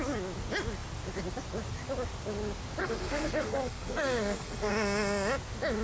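Chow Chow puppies yipping and whining as they wrestle: short pitched cries that slide up and down, a sharp click about half a second in, and a longer wavering whine near the end.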